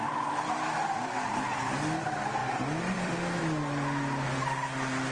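Small Micro banger racing cars' engines revving hard, their pitch rising and falling as the drivers slide and spin, then holding steadier near the end, with tyres skidding on the track.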